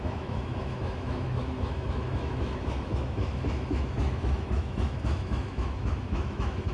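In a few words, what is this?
freight train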